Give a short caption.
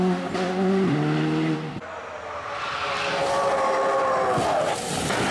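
Rally cars at speed on a gravel and tarmac stage.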